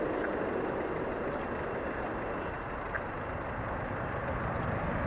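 Panavia Tornado GR4 jets on an afterburner takeoff, their twin RB199 turbofans making a steady, deep jet noise that eases slightly in the middle and grows louder again near the end.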